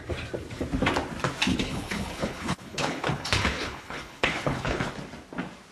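A run of irregular footsteps and knocks, with an interior door being opened by its handle.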